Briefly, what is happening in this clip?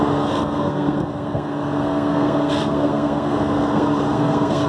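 A steady machine hum with a constant low drone.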